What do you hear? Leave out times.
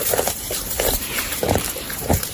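Highland cattle calf chewing dry hay: faint, irregular crunching.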